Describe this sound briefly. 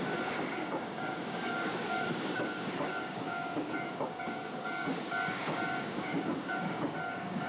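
Japanese level-crossing warning bell ringing steadily while Keisei Line commuter trains run over the crossing, their wheels clattering over the rail joints.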